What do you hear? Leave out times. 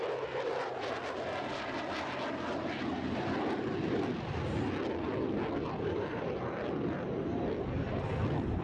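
F-35A Lightning II's single Pratt & Whitney F135 jet engine, heard as a loud continuous roar while the jet pulls a tight turn.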